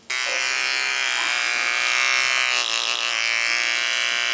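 Electric hair clipper switching on suddenly about a quarter second in and running with a steady buzz as it clips a dog's matted fur.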